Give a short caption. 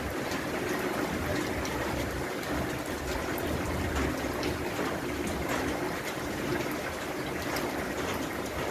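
Steady rain falling on standing water and wet stone: an even hiss with many scattered sharp drip ticks.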